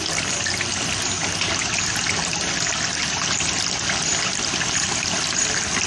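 A steady trickling, water-like hiss dotted with many small ticks.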